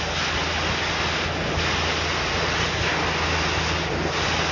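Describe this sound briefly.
Pressure-washer wand blasting high-pressure water onto awning fabric: a loud, steady hiss of spray.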